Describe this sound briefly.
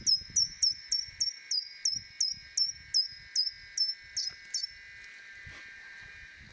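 Forest insects calling.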